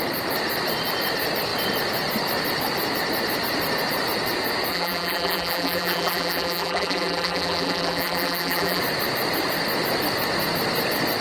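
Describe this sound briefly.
Insects trilling in a steady high tone.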